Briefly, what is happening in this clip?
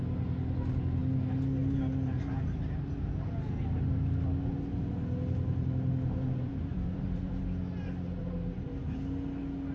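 Dennis E40D-chassised Alexander Enviro 400 double-decker bus heard from inside the passenger saloon: its diesel engine runs under way.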